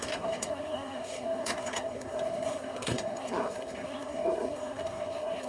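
A few light clicks and taps of a toothpaste tube and toothbrush being handled, the sharpest about two and a half seconds in, over a faint steady tone.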